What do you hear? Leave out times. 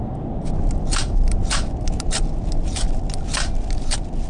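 A steady low rumble.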